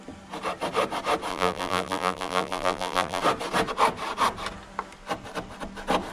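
Handsaw cutting through the end of a wooden board, in quick, even back-and-forth strokes that slow and thin out after about five seconds.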